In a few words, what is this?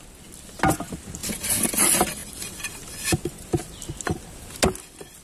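wood chopping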